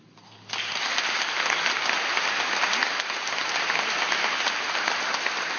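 A small audience clapping, breaking out suddenly a little under half a second in as the last sung note of the piece dies away, then going on steadily.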